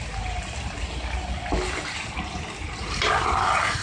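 Steel ladle stirring and scraping chicken curry in a thick-bottomed metal pan, with a sharp knock of the ladle against the pan about three seconds in, followed by scraping.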